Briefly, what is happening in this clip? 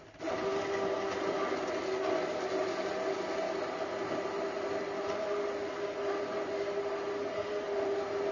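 Electric stick blender running in a tall plastic beaker, pureeing fried bread, almonds and garlic with water and olive oil into the ajopollo paste.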